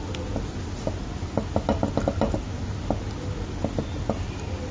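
Ballpoint pen writing on notebook paper: faint scratching with light ticks of the pen stroke, bunched together about two seconds in.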